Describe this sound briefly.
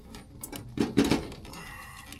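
Hand tools working on a package unit's wiring.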